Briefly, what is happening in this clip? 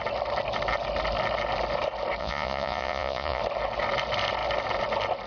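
Hand-propelled rail velocipede running along the track: the wheels rolling on the rails and the gear drive turning as the rider works the handles, heard close up from a camera mounted on the machine. A steady, unbroken running noise.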